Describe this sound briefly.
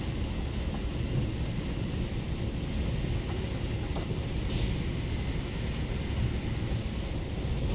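Electric commuter train running at speed, heard from inside the passenger car: a steady rumble of wheels on rail.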